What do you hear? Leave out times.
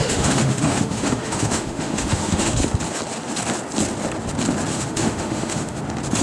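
Footsteps crunching in packed snow, an irregular series of short crunches as a person and a dog move about.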